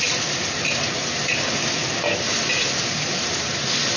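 Cucumber, mushroom and fish-sausage slices sizzling in a wok as a metal spatula stirs and scrapes them, with a few short clinks of the spatula against the wok.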